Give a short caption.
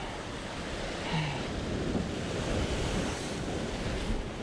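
Surf surging and breaking over a rock ledge, with wind buffeting the microphone.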